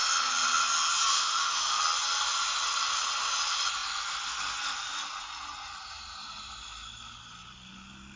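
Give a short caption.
An angle grinder cuts into a metal lamp post.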